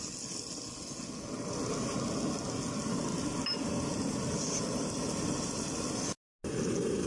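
Spiced onion masala sizzling in a kadai as it is stirred with a wooden spatula, with one sharp clink a little past halfway. After a brief cut near the end, a louder steady hum comes in.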